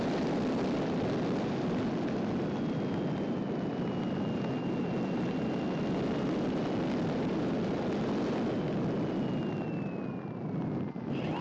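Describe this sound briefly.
HeadsUpRC Brushless 480 Plus electric motor and propeller of an RC plane whining, heard through the onboard camera's microphone under a heavy rush of wind.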